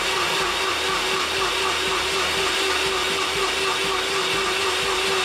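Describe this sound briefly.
Single-serve personal blender running steadily at full speed, blending a powdered drink mix into water, with a constant high motor hum.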